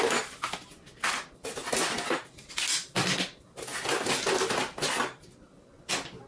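Small makeup containers (foundation bottles, compacts, lipstick tubes) clicking and knocking as they are taken out of a bag and set down on the floor one after another, with short rustles between, in an irregular patter.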